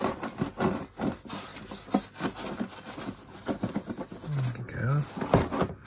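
A paintbrush being worked over a plastic RC truck body shell, brushing on a wet cleaning liquid in a run of irregular rubbing and scraping strokes. A brief low murmured voice comes near the end.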